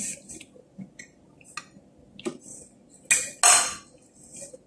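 Small handling sounds of rolling stuffed grape leaves by hand: soft rustles and light clicks as rice filling is taken from a glass bowl. Two sharp knocks close together about three and a half seconds in are the loudest sounds.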